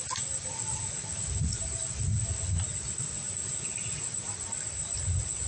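Insects droning in a steady, high-pitched band, with a few soft low thumps of handling.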